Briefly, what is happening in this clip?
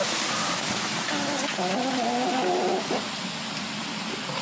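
Chickens calling.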